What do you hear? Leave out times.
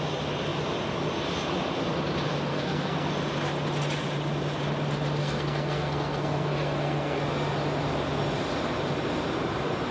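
Jet airliner engines running.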